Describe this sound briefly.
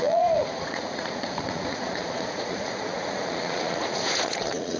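Steady rush of water in a canyon pool fed by cascades.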